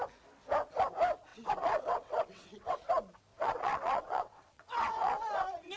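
A dog barking repeatedly in quick runs of short barks.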